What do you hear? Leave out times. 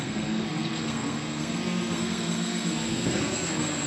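Small electric RC foamboard bush plane's motor and propeller droning in flight, the pitch slowly rising and falling as it flies.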